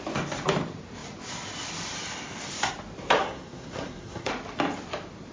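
Cardboard earbuds box being slid open, the inner box drawn out of its printed sleeve, with soft scraping of card on card and a few light knocks as it is handled.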